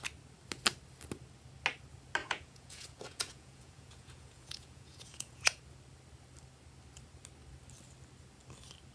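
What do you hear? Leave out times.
Small plastic clay containers clicking and snapping as they are handled, their lids pulled off and the clay scooped out.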